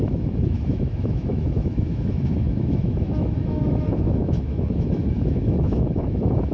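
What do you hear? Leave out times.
Express passenger train running, heard from its open doorway: a loud, steady rumble of wheels on the track.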